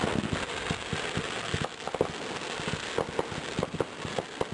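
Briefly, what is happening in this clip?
Fireworks display going off continuously: a dense, rapid run of sharp cracks and pops, many close together, over a hissing background.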